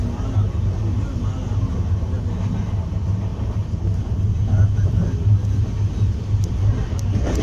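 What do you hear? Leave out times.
Inside a Shatabdi Express coach running at speed: a steady low rumble from the wheels and carriage, with bursts of sharp clicks and rattles at times, typical of the wheels crossing rail joints and points while running through a station.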